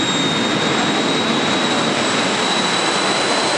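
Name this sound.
jet engine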